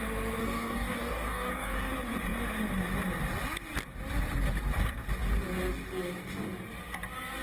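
Onboard sound of a small oval-track race car's engine running hard at racing speed under a steady low rumble. Around the middle the engine pitch dips and rises again, and there are a few sharp knocks about three and a half to four and a half seconds in as a car ahead crashes.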